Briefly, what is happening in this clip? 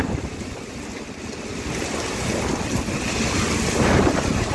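Heavy rain pouring down steadily.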